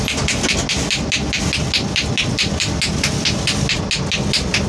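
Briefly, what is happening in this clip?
Head massage percussion.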